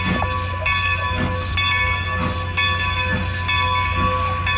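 Railroad crossing warning bell ringing, re-struck about once a second, over a steady low rumble from the approaching train.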